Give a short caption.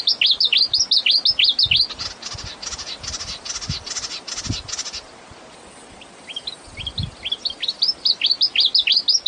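Victorin's warbler singing.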